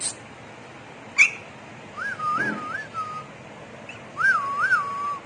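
A person whistling two short warbling calls, each rising and falling in pitch a few times; the second comes in the last second or so. Two brief sharp sounds come before the whistles, in the first second and a half.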